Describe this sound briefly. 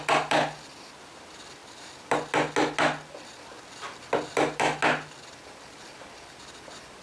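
Wood chisel, driven by hand, chopping into a board in five quick bursts of four or five sharp strikes each.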